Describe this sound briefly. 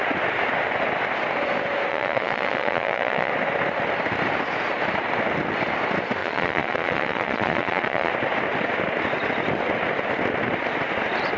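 Steady rush of wind noise over the microphone at road speed on a BMW F700GS motorcycle, with the bike's parallel-twin engine running underneath.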